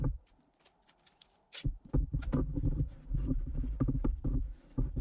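Hands pressing masking tape down along the rim of a plastic mould and shifting the mould on a tabletop: irregular scratchy rubs and light knocks, busiest in the second half.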